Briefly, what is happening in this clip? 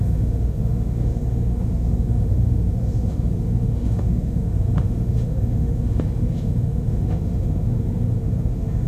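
Steady low room hum with a faint constant tone above it, and a few soft scattered clicks.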